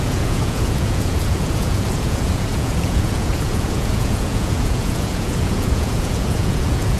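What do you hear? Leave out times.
Steady rain falling, an even dense patter with scattered sharper drop ticks.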